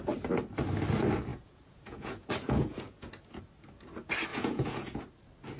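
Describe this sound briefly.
Toy packaging and a toy being handled during an unboxing.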